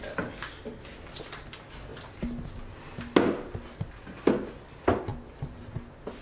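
Handling sounds as a backpack is packed: light rustling and several sharp knocks, the loudest about three and a half seconds in, with two more about a second and a half second apart after it.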